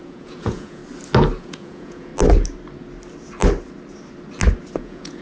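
Hands handling cardboard and paper craft pieces on a wooden tabletop: about five short, sharp taps and knocks, roughly a second apart, the loudest in the middle.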